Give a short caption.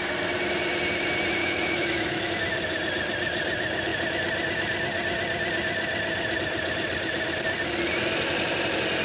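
2010 Toyota Corolla 1.8 L four-cylinder engine idling with a steady drone and a whine.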